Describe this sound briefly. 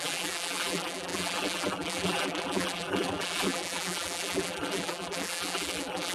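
Wind-driven hurricane rain pelting a car's windshield and body, heard from inside the car: a loud, dense crackling patter of drops over a steady rush of wind, starting abruptly.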